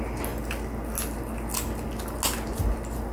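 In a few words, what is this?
dog chewing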